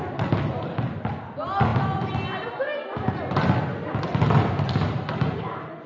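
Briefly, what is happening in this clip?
Volleyballs being struck by hand and bouncing on a sports-hall floor, in many irregular sharp hits from several players at once.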